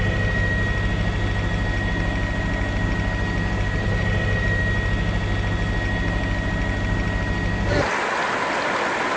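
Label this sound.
drone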